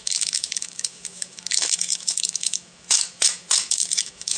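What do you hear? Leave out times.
Foil-backed plastic blister pack of white candy pellets being torn open by hand: repeated crinkling and tearing of the foil.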